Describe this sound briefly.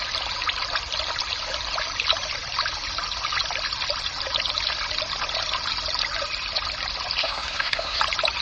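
Water trickling steadily, a stream still flowing beneath the snow and ice.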